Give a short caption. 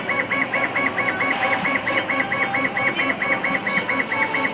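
Laser engraving machine at work: the head's drive whirring in quick, even strokes as it sweeps back and forth over the leather.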